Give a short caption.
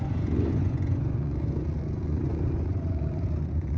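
Four-wheeler ATV engine running steadily under way on a dirt trail, heard from on board the machine.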